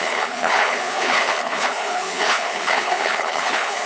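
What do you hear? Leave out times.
Goblin 570 electric RC helicopter flying aerobatics: its motor and rotor whine rises and falls in pitch as it manoeuvres and passes.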